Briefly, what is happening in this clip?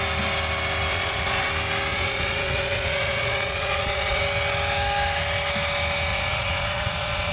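Blade 400 electric RC helicopter in flight: a steady whine from its motor and rotors that drifts slightly in pitch as it moves about.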